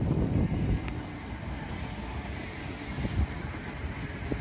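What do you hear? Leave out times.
Royal Mail Class 325 electric multiple unit passing close by, its wheels and running gear rumbling over the rails.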